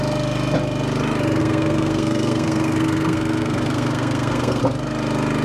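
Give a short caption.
Small gasoline engine of a hydraulic log splitter running steadily. Its pitch dips several times as the ram is loaded, and there are scattered sharp knocks and cracks from wood being split and handled.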